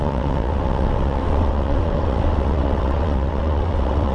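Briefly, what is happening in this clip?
Engine and propeller of a KhAZ-30 light aircraft running with wind noise, heard from inside the cockpit through the landing approach to the ground.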